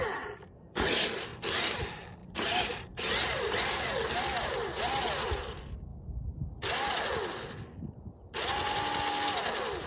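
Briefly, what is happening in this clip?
Electric drive motors and gearboxes of a toy remote-control Toyota Land Cruiser whining as its rubber paddle wheels churn through loose sand and dirt.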